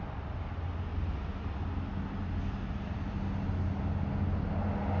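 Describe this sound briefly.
A car passing on the street.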